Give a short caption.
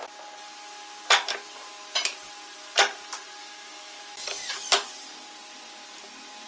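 Wooden boards handled and set down on steel pipe clamps on a wooden workbench.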